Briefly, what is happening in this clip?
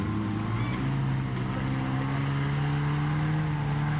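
Mercedes G-Class 4x4's engine revving hard under load as it works through deep mud and up a step, its revs surging up and falling back several times.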